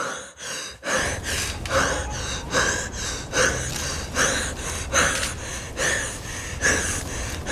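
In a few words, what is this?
breathing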